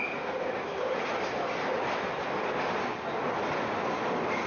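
London Underground Piccadilly Line train (1973 Tube Stock) running at speed through a deep-level tunnel, heard from inside the carriage: a loud, steady rush of wheels on rail with faint clicking. There is a short high squeal right at the start and again near the end.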